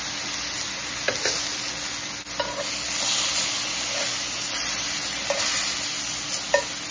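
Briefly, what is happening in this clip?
Lemon slices sizzling in olive oil in a cast-iron skillet, a steady hiss as they char and soften, with scattered small pops and clicks.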